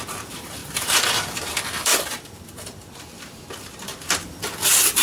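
Handling noises from sanding blocks turned over in gloved hands: short rustling scrapes, a sharp click about two seconds in, and more rustling near the end.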